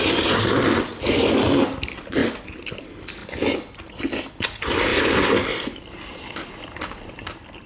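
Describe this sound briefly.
Close-up eating of spicy bibim noodles and steamed dumplings: chewing and wet mouth sounds with many small clicks.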